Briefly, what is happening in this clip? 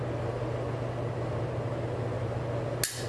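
Ruger Precision Rimfire .22 LR bolt-action rifle being fired and its bolt worked.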